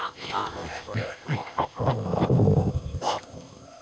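Ape calling in a film soundtrack: a run of short calls, loudest and deepest between about two and three seconds in.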